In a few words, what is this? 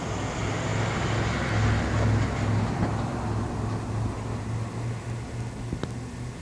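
vehicle engine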